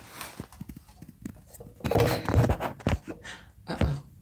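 Handling noise from a phone being moved and set in place: a few bumps and rubbing knocks about two seconds in, then one sharp knock near the end.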